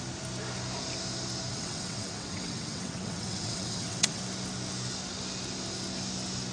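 A steady low mechanical hum, like a motor running, with a hiss over it and a single sharp click about four seconds in.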